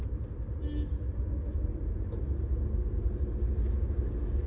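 Steady low rumble of a running car, heard from inside the cabin.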